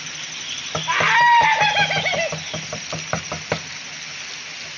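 Hunting dog giving a drawn-out, falling yelp about a second in, with scattered sharp knocks over the next few seconds.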